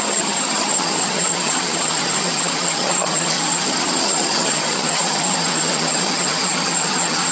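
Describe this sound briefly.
Insects, crickets or similar, trilling steadily: an even, rapid, high-pitched pulsing that never stops. A few faint sharp clicks stand out now and then.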